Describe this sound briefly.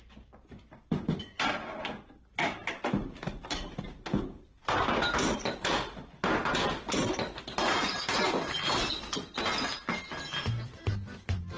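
A homemade chain-reaction (Rube Goldberg) machine running.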